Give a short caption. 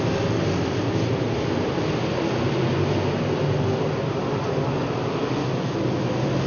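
Dirt-track open wheel modified race cars' engines running at speed as the field laps the oval, a steady blended sound with no single car standing out.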